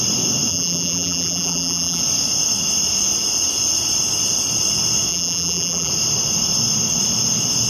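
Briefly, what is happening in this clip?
A steady night chorus of crickets, chirping without a break over a faint, uneven low rumble.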